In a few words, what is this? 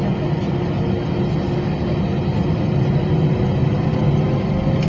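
jet engine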